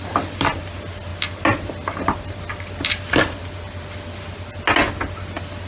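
LEGO bricks clicking as they are handled and pressed onto a model's wall: a scatter of light plastic clicks, the sharpest about four and a half seconds in.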